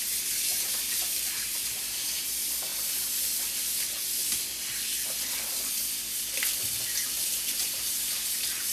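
A kitchen faucet running a steady stream of water onto a soapy multi-cup baking tin in the sink as it is rinsed out.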